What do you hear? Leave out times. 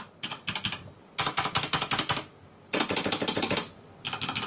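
Typing on a Thermaltake Argent K5 RGB mechanical keyboard with Cherry MX Speed Silver linear switches.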